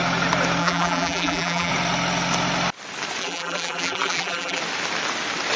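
A backhoe loader's diesel engine running steadily under a constant hiss of rain and water. About two and a half seconds in, the engine sound cuts off abruptly, leaving only the steady rush of flowing floodwater.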